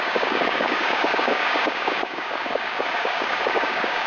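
Grumman single-engine light plane's piston engine and propeller running at taxi power, heard from inside the cabin as a steady drone with a rapid pulse. The sound drops away abruptly near the end.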